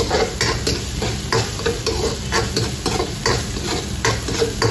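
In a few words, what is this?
wok stirring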